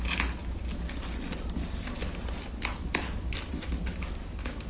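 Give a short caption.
Plastic parcel wrapping crinkling and crackling as fingers pick at its taped edge, with scattered sharp clicks, over a steady low hum.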